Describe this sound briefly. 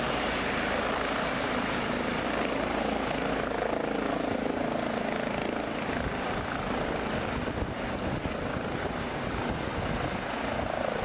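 Eurocopter EC135 rescue helicopter running at take-off power as it lifts off, hovers and climbs away: a steady loud rotor and twin-turbine noise with a high whine.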